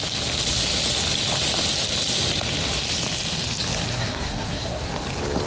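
Hot oil sizzling as fish fries in a steel pan, with scattered small pops and crackles. The sizzle drops off about three and a half seconds in.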